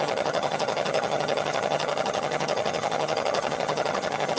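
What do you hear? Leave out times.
Brother SE600 embroidery machine stitching at speed, a fast, even needle rattle with the whir of the embroidery arm moving the hoop.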